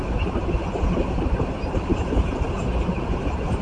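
Freight train of tank cars rolling past: a steady low rumble of wheels on rail with irregular small clanks.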